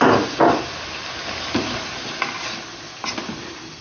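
A wooden spoon stirring fusilli pasta in an aluminium pot, with two strong scrapes in the first second followed by a few faint knocks.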